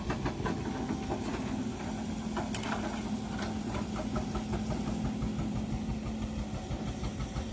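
Diesel engine of a Sumitomo SH130 crawler excavator running close by. It throbs fast and evenly in the first second, then settles into a steadier hum with a low held note.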